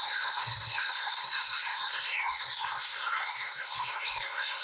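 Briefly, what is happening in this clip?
Electric hand mixer running at a steady speed, its beaters whirring through frothy egg mixture and sugar in a glass bowl.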